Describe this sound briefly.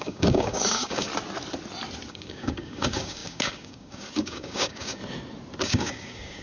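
Plastic car door trim panel being pressed onto a Toyota Aygo door: rustling handling noise with several sharp clicks and knocks as its trim clips snap into the door.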